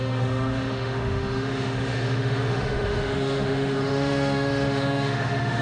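Irvine 53 two-stroke glow engine of a radio-controlled Pilatus PC-9 model airplane, running at a steady, even pitch as the plane flies overhead.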